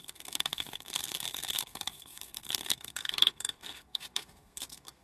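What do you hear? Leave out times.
A tool stirring a white mix in a thin clear plastic cup, scraping and clicking against the cup wall with a steady high squeak.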